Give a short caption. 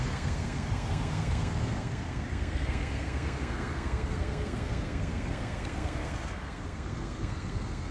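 Street traffic: cars passing on the road alongside, a steady low rumble of engines and tyres.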